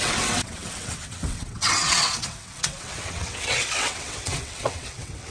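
Bubble-wrap packaging rustling and crackling in irregular bursts as wrapped parcels are handled, with scattered clicks and knocks between.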